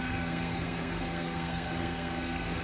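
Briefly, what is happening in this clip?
Small milling machine's spindle running steadily with a tiny end mill taking one light finishing pass, about a thousandth of an inch, on a dial-indicator part.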